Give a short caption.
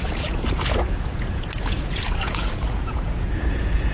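Water splashing and lapping around an inflatable float tube as a hooked crappie is brought alongside by hand.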